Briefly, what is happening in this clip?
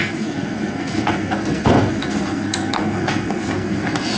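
Metal spoon clinking against a ceramic mug while a drink is stirred: a handful of separate clinks.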